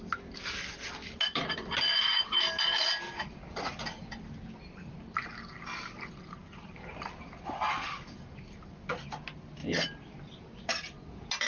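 Metal pot and ladle clattering and clinking while fish soup broth is ladled and poured from the pot into a bowl, with some liquid splashing. The busiest clatter comes about one and a half to two and a half seconds in, then scattered lighter clinks.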